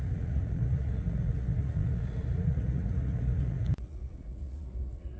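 Steady low rumble of a ship's cabin background hum, which drops off suddenly about three and a half seconds in to a quieter hum.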